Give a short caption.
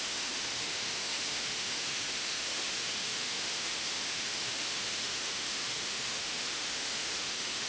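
Heavy rain pouring down steadily, an even hiss with no breaks or separate sounds.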